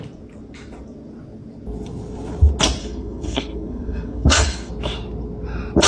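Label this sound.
cat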